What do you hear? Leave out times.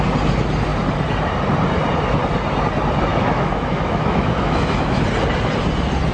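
Container freight train wagons rolling past on the track: a steady noise of wheels running on the rails.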